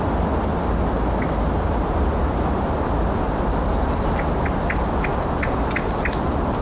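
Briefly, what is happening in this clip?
Steady low outdoor background noise.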